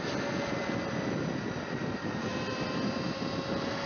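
Sur Ron electric dirt bike's motor and controller whining as the bike runs at speed under power, over a steady rush of wind noise. The whine sags slightly in pitch and climbs again near the end.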